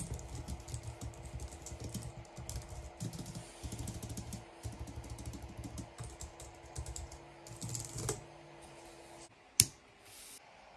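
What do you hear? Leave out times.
Typing on a Logitech MX Keys Mini low-profile scissor-switch keyboard.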